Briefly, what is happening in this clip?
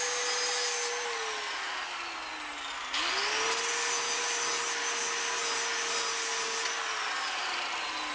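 Angle grinder with a 40-grit flap disc grinding the cutting edge of a steel lawn mower blade in a sharpening touch-up. The motor whines up to speed under a grinding hiss.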